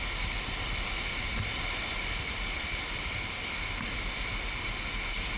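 Flash flood of muddy, debris-laden water rushing through a desert wash: a steady rushing noise, with one small click about two-thirds through.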